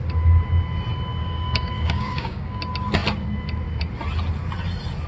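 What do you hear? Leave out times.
Electric RC rock-crawler truck driving over sandstone rocks and gravel: a thin steady motor whine with scattered clicks and knocks as the tyres and chassis scrape over the stones.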